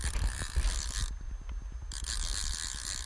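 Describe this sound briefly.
Fly reel's ratchet drag buzzing as a hooked steelhead runs and strips line off it, in two runs.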